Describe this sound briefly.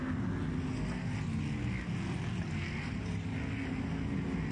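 A pack of F1 stock cars racing on a dirt oval, their V8 engines revving up and easing off as they pass, so that overlapping engine notes keep rising and falling in pitch.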